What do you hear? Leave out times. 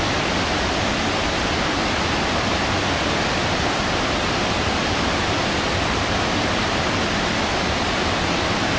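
Zambezi River white water churning through the Boiling Pot rapids below Victoria Falls: a loud, steady, unbroken rush of water.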